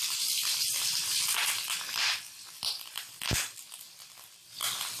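Butter sizzling as it drops into hot oil in a non-stick frying pan, the hiss dying down after about two seconds. Several short scrapes of a silicone spatula against the bowl and pan, with one sharp knock about three and a half seconds in.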